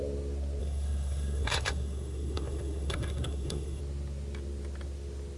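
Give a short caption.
Light clicks and taps of a small metal optic-mounting plate being handled and set onto a pistol slide's optic cut.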